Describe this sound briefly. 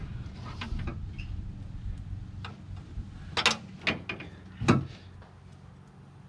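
Knocks and clatter of parts being handled while a Land Cruiser's cooling system is put back together around the fan shroud.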